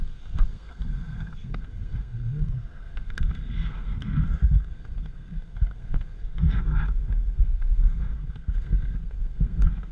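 Skis scraping and shuffling over crusty packed snow in a few slow bursts, with scattered sharp clicks from the ski poles and gear, over a low rumble of wind on the camera's microphone.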